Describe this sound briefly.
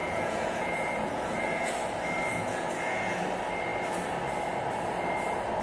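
Reversing beeper of a radio-controlled scale model Scania R620 truck as it backs up.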